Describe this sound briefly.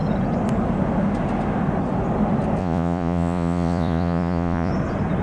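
Distant, steady rumble of an Embraer Phenom 300 business jet's twin turbofans at low power as it taxis slowly along the runway after landing.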